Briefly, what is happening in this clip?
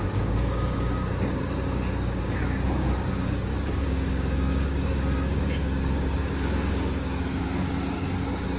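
Heavy diesel machinery running together: a steady low engine drone from dump trucks, a Cat excavator and a wheel loader.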